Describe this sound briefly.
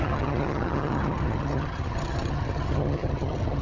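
Wind rushing over the microphone of a camera riding on a road bike, with tyre noise on tarmac.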